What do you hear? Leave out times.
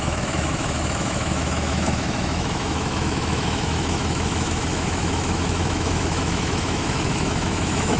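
John Deere tractor's diesel engine idling steadily.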